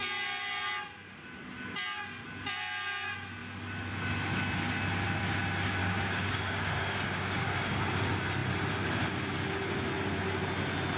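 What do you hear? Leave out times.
Rail maintenance-of-way machines running on the track, their diesel engines droning steadily.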